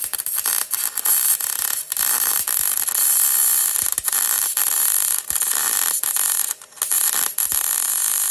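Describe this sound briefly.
MIG welder arc crackling and sizzling as it lays stitch welds on steel plate.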